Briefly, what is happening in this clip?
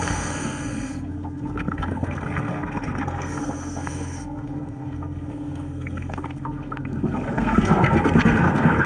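Scuba diver breathing through a regulator underwater.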